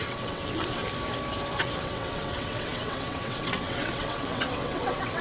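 Beaten egg on a cold-noodle sheet sizzling on a hot flat-top griddle, a steady frying hiss, with a faint steady tone underneath and a few sharp clicks.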